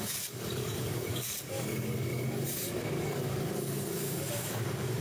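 A few short hisses of air from a motorcycle's rear tyre valve, over an engine running steadily underneath.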